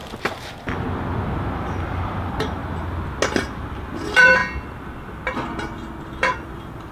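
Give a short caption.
Metal poles clanking and clinking as they are handled, with several sharp knocks.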